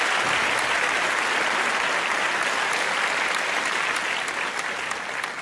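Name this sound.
crowd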